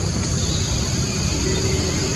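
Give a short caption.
Steady high-pitched insect chorus in forest, with occasional short bird chirps and a low steady rumble underneath.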